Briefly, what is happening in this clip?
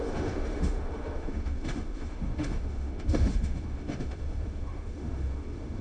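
A train compartment's low rumble.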